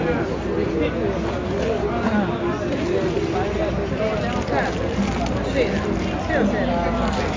A brief recording of a bustling, colourful, friendly flea market in the Captial of Fuertaventura, Rosaario, Spain.